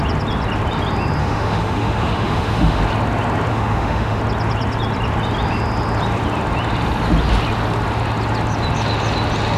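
Outdoor ambience: small birds chirping and trilling over a steady low hum and hiss, with two brief soft low thumps, one about a third of the way in and one about three-quarters through.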